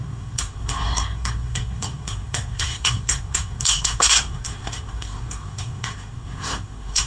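Metal spoon and fork tapping and scraping in a stainless steel pot and a plastic food container: a run of small, sharp clicks a few times a second, with a louder clatter about four seconds in.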